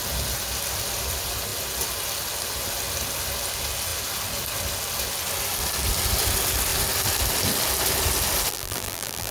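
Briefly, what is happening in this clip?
Freshly baked anchovies and onions sizzling in a hot baking tray.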